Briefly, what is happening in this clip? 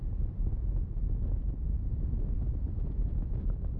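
Wind buffeting the microphone of a hood-mounted camera on a vehicle driving a dirt road, a steady low rumble mixed with the vehicle's road noise.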